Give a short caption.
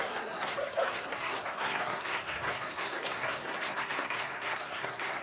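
Audience laughing and applauding after a punchline, a dense patter of many hands clapping.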